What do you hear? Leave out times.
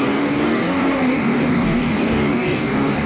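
Drone's electric motors and propellers heard up close from its own onboard camera: a loud, steady buzzing hum whose pitch wavers up and down as the motors change speed in flight.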